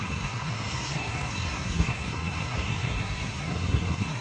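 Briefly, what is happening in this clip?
Blue Angels F/A-18 Super Hornet jet engines running on the ramp, a steady rush with a faint whine. Wind gusts buffet the microphone with an uneven low rumble throughout.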